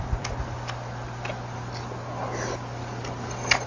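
Metal chopsticks clicking sharply against dishes now and then, the loudest click about three and a half seconds in, with soft chewing between, over a steady low hum.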